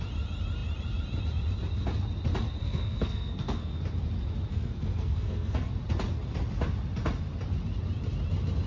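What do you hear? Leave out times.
Class 350 Desiro electric multiple unit running past the platform.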